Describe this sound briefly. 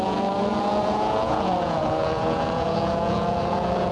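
Drag-racing cars accelerating hard down an eighth-mile strip.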